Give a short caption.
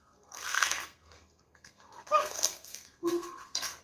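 Crisp, hollow panipuri (fuchka) shells cracked open with fingers and crunched while being eaten, in irregular clusters of short crackling bursts with quiet gaps between.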